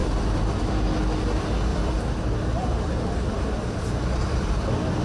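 Fire trucks' engines running steadily with a low rumble as they power the aerial ladders, a short hiss just after the start, and voices in the background.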